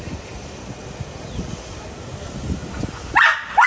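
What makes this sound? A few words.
dog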